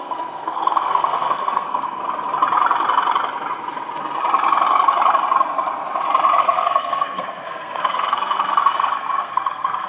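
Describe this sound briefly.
Model Class 37 diesel locomotive's DCC sound decoder playing a Legomanbiffo Class 37 engine sound through twin 20x20x7 mm megabass speakers.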